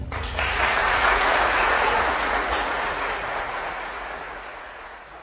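Applause from a group of people, starting about a third of a second in and fading away over about four seconds.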